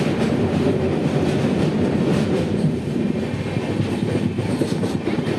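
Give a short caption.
Amrapali Express passenger train running at speed over a steel truss girder bridge, heard from an open coach doorway: a loud, steady rumble and clatter of wheels on rails.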